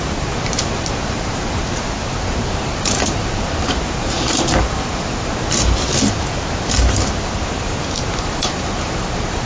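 Plastic Lego pieces clicking and clattering as they are handled while building, in several short bursts of clicks through the middle, the loudest a little under halfway in.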